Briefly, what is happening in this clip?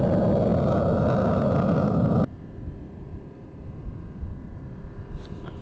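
CF-188 Hornet twin-engine jet noise.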